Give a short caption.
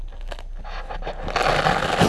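A fabric winch blanket being handled and opened by hand: rustling and crinkling throughout.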